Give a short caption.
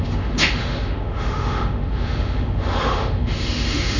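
A man breathing hard in short noisy puffs while doing burpees.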